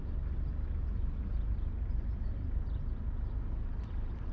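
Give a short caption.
Steady low outdoor rumble.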